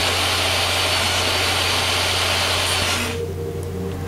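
DeWalt jobsite table saw running with no wood in the blade, a steady even whir low in the mix, which stops abruptly about three seconds in.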